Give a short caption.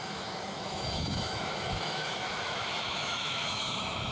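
Boeing 737-800's twin CFM56-7B turbofan engines at taxi power as the airliner rolls toward and past, a steady jet whine and rush that grows louder throughout.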